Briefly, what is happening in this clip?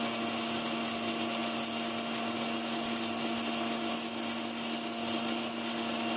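Electric blender grinding grated coconut with mustard seeds: after a few knocks and clatters as the jar and lid are set in place.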